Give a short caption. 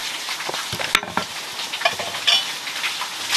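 Hand hammer striking hot iron on a hand-forged iron pan resting on a stone anvil.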